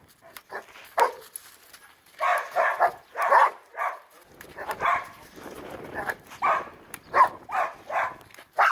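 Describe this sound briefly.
Harnessed, tethered dog barking hard at a handler's stick in protection-training agitation, in quick volleys of several barks with short pauses between.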